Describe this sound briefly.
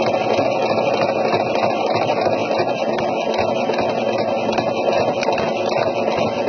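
Electric domestic sewing machine running steadily at speed, stitching the rows of topstitching through a bucket hat's brim.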